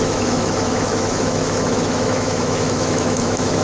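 Hot oil sizzling and bubbling steadily around three layered samosas deep-frying in a kadai.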